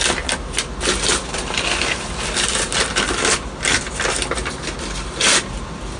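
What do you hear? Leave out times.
Paper seed packet being handled and opened: irregular crinkling and crackling with scattered small clicks, over a low steady rumble.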